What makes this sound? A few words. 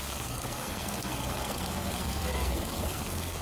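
water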